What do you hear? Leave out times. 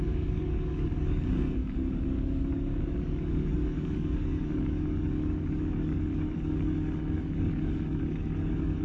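A RIB's engine running under way.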